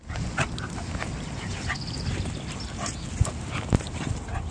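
Two cockapoos play-fighting, mouthing at each other: a run of short dog noises and scuffles.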